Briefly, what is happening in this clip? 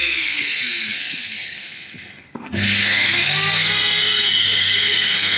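Indesit washing machine's brushed universal motor, its bearings freshly greased, run straight off the mains on the bench.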